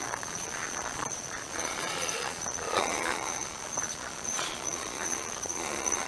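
Footsteps rustling through grass and dry leaves, loudest about three seconds in, over a steady, pulsing high trill of night insects.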